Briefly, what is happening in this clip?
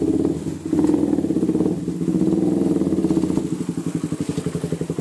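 Suzuki Raider 150 motorcycle engine with a black slip-on muffler, idling and revved in several short bursts.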